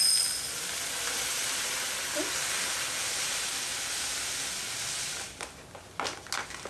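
Dry red lentils poured from a packet into a clip-top glass jar, a steady hissing rush of small grains streaming in for about five seconds. It stops and gives way to a few short clicks near the end.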